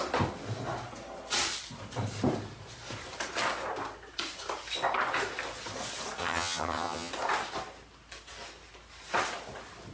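Irregular handling noises, scattered knocks, clicks and short rustles, as sheets of paper are fetched and handled.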